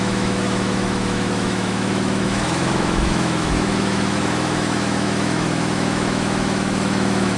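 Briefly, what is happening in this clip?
MTD 995 series garden tractor engine running steadily while driving a Kwik-Way front loader, its note shifting a few times.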